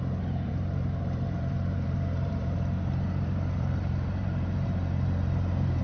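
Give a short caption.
Riding lawn mower engine running at a steady speed with an even hum.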